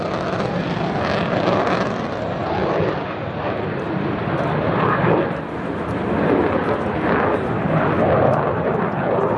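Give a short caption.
JASDF F-15J fighter jet in flight: its twin turbofan engines give a loud, continuous jet noise that swells and eases slightly as it passes.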